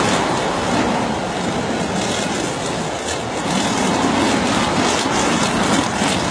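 Gusty wind rushing over the microphone with the rumble of a twin-engine jet airliner's engines as it comes in to land in a strong crosswind.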